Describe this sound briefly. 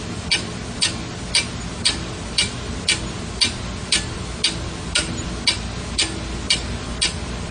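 Quartz analog alarm clock ticking.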